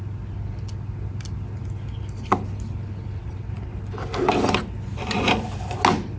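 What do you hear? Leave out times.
Handling noise from a small plastic relay module and its wires: a few light clicks and two short rustles.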